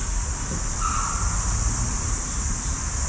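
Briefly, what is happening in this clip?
Steady high-pitched insect chorus, with a low rumble of wind on the microphone.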